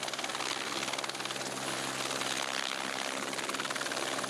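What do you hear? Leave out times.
Eurocopter AS350 single-turbine helicopter with a three-blade main rotor, running steadily as it comes down into a low hover and sets down on its skids. Gusty wind buffets the microphone.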